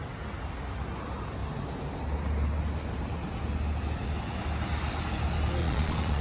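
City road traffic: a steady hiss of passing cars, with a heavier low rumble from about two seconds in that cuts off suddenly near the end.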